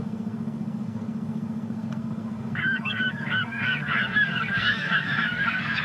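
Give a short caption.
Birds chirping in short bursts over a steady low hum.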